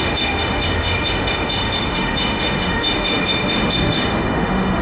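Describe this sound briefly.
The rear GE AC4400CW locomotive of a freight train passes with a rumble and a whine that falls slightly in pitch, and the train noise fades. Under it the crossing's original Modern Industries mechanical bell rings steadily with fast, even strokes.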